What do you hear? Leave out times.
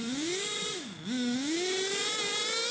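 Small two-stroke nitro glow engine of a water-cooled RC snowmobile revving up and down as it drives on snow, its pitch rising and falling over and over.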